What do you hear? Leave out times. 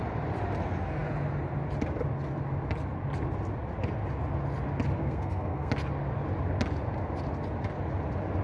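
A basketball bouncing on a concrete court, with players' footsteps: irregular sharp knocks over a steady low rumble.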